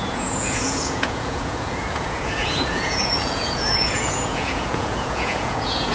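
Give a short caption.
Outdoor ambience of birds chirping.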